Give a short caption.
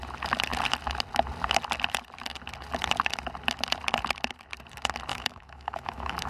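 Heavy thunderstorm rain falling steadily, a dense patter of many drops striking a surface close to the microphone.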